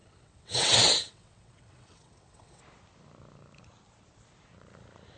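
A single sharp sneeze from a white long-haired cat, a short loud burst about half a second in.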